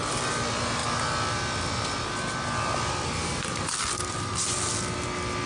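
American Standard heat pump outdoor unit running: a steady hum with several steady tones under it. A short knock about three and a half seconds in.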